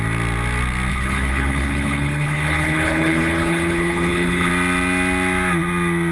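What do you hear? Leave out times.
Racing motorcycle engine heard on board at full race pace.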